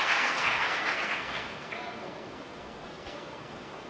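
Audience applause dying away over the first two seconds into quiet room noise.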